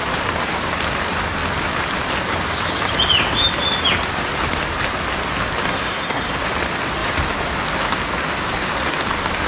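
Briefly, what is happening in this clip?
Steady rain falling on dense rainforest foliage, an even unbroken hiss.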